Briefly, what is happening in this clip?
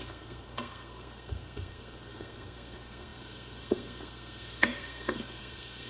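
Diced onions sizzling in hot coconut oil in an Instant Pot's stainless steel inner pot on sauté, stirred with a wooden spoon that knocks against the pot at irregular moments.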